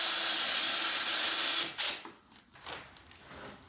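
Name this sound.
power tool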